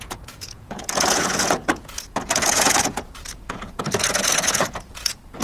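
Screwdriver backing screws out of a toaster oven's sheet-metal back panel: quick clicks and gritty metal-on-metal scraping in several spells of about a second each.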